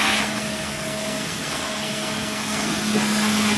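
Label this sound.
vacuum cleaner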